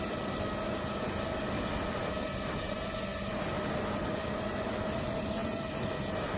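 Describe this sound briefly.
DJI FPV quadcopter's four motors and propellers whining steadily in flight, heard close up from a camera mounted on the drone, over a rush of air noise. The pitch holds nearly level throughout.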